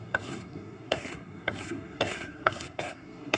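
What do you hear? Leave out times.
A wooden spatula stirring chopped onions and vegetables in a clay pot.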